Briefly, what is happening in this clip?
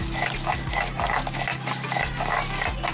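Stone roller of a shil-nora grinding stone rubbed back and forth over the flat stone slab, crushing wet spice paste: a quick, even run of gritty scrapes.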